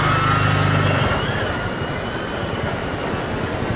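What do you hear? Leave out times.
Micro FPV whoop drone's small motors whining as it flies, the pitch sliding up and down with the throttle.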